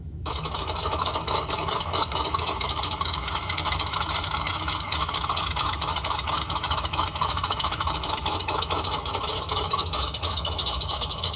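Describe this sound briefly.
Engine of a 1955 Chevrolet Bel Air vintage stock car racer running.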